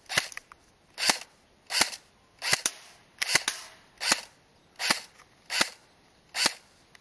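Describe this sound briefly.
Airsoft Thompson M1A1 submachine gun firing single shots.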